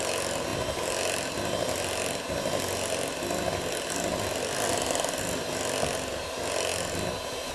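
Electric hand mixer running, its beaters churning thick chocolate cake batter in a bowl; the motor stops near the end.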